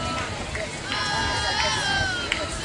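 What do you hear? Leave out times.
Several high voices yelling long drawn-out calls, two stretches of shouting one after the other.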